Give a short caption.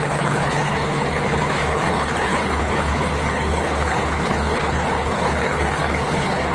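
KiHa 40 diesel railcar under way, its N-DMF13HZI diesel engine droning under a steady rumble of wheels on the rails.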